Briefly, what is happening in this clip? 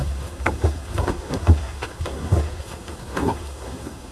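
Irregular knocks, bumps and scrapes of a lawn mower battery being worked and slid up into its tray among the wiring.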